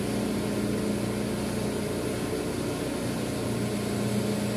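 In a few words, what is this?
chiller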